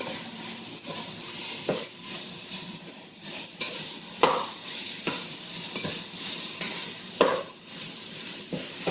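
Ground beef frying in a lightly oiled pot with a steady sizzle, stirred and broken up by a wooden spoon that scrapes through it, with a few sharper knocks of the spoon against the pot.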